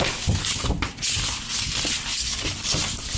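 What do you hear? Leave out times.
Paper pages of a textbook rustling and flipping as the book is leafed through by hand.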